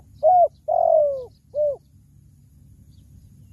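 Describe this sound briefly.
Spotted dove cooing.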